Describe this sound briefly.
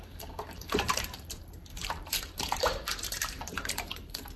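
Thick gravy with chunks of vegetables poured onto pork chops in a metal baking pan.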